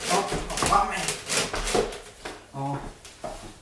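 Feet knocking on a wooden floor during fast, explosive TRX suspension-strap sprinter-start lunges, a quick irregular series of thuds, with short voiced breaths and grunts of effort.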